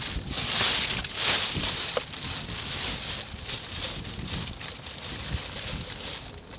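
Plastic trash bag crinkling and rustling as it is handled and its contents rummaged through, in irregular bursts that grow fainter near the end.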